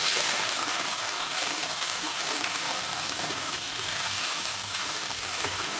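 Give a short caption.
Spring water running from a pipe spout and splashing onto a drain grate as a steady rush.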